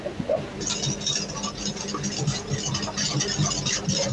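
Wire whisk beating a yogurt mixture in a glass bowl: faint, quick scraping ticks of the wires against the bowl, several a second, starting about a second in.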